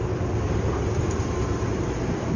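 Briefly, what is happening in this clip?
Outdoor street ambience: a steady low rumble of road traffic.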